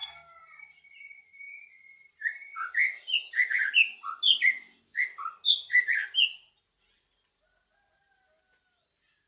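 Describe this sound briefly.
Captive-bred (F1) white-rumped shama (murai batu) singing loudly in phrases with pauses between them.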